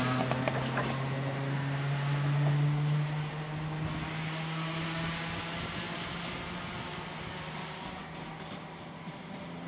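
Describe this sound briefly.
ScotRail Class 318 electric multiple unit pulling away from a platform.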